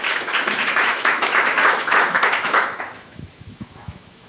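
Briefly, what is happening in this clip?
Audience applauding.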